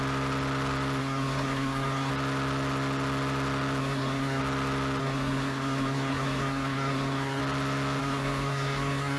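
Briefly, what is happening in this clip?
Honda Cub 90's small single-cylinder four-stroke engine running hard at steady high revs, heard loud from on board the bike with wind rush.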